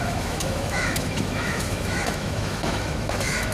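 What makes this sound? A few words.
bird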